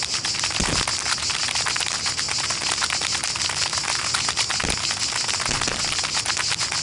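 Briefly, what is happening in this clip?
Insect ambience.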